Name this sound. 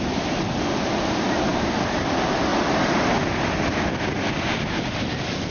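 ocean surf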